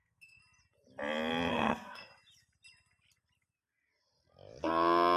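A calf mooing twice: two calls about a second long each, the second ending in a downward slide in pitch.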